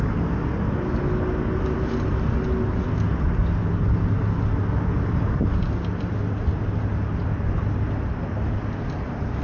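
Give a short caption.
A steady low mechanical hum under a rushing noise.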